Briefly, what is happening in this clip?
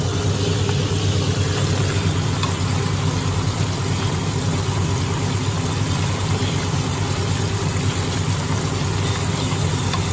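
Chicken karaage pieces deep-frying in hot oil, with a steady sizzle and fine crackle over a steady low hum.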